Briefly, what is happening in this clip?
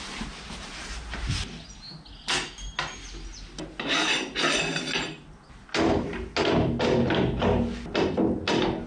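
A long string of short knocks, clacks and scrapes from parts of a EuroLifter 3500U scissor lift being handled: first a tool at a fitting by the lift cylinder.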